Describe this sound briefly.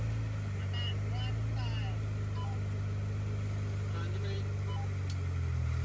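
Jeep engine running under load during a mud recovery on a tow strap, a steady low drone whose pitch shifts a few times as the revs change.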